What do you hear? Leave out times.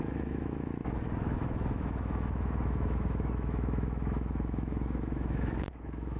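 Yamaha XT 660Z Ténéré's single-cylinder four-stroke engine running under way on a dirt road.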